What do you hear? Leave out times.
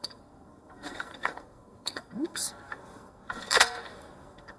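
Kawasaki KDX220R two-stroke dirt bike being kick-started: a few mechanical clunks of the kickstarter going through its stroke.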